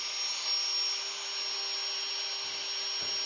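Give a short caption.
Handheld electric router running at a steady high whine while cutting into a round wooden panel.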